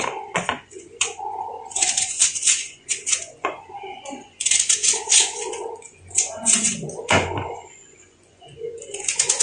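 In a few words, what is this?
knife cutting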